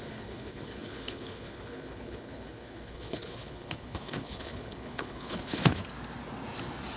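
Plastic fluid bottles knocking and clunking against each other in a cardboard box as a bottle is put back among them. There are a few light knocks from about three seconds in, the loudest just before six seconds, over a steady low hum.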